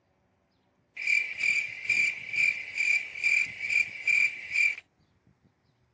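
Cricket-like chirping: one high tone pulsing a little over twice a second, starting suddenly about a second in and cutting off suddenly near the end.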